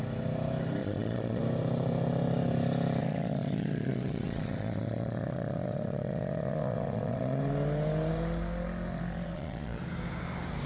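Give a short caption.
Motorcycle engines passing through bends, revving up and down with gear changes, in three clips cut together; the last is a white Yamaha sport bike going by. Cars pass in the mix as well.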